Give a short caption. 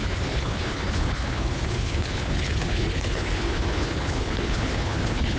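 Steady rain falling, with an occasional sharper drop striking nearby.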